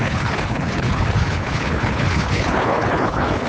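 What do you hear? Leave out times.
Heavy wind rumbling on the microphone over the rush of water and spray from a boat running at speed alongside a jet ski. It is a steady, noisy rumble with no clear engine note.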